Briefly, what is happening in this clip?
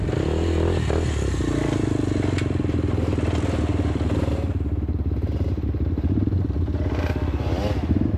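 Honda CRF150L dirt bike's single-cylinder four-stroke engine running at low speed over a rough trail, its revs rising and falling again and again as the throttle is worked.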